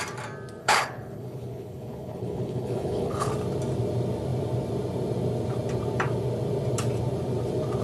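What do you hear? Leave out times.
A steel bracket strip being handled and fitted against a pickup's radiator support, with four sharp metal clanks.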